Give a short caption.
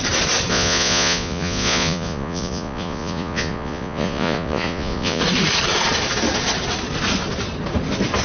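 Rustling and scraping of electrical cords being pulled and handled against a cardboard box, with a few light clicks and knocks.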